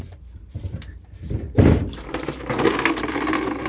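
A few knocks of the plastic sediment-filter bowl as it is unscrewed and pulled free, the loudest about two seconds in. Then the water left in the filter housing pours out and splashes into a plastic trash can.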